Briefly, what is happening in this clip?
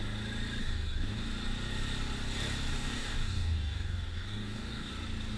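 ATV engine running as the quad is ridden along a rough trail.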